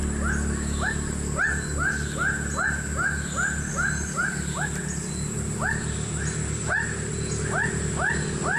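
Rapidly repeated animal calls, about three a second, pausing briefly near the middle, over a steady low engine hum.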